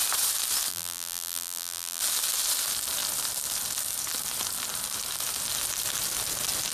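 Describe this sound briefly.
Vegetables crackling lightly in hot oil in a cast iron pan.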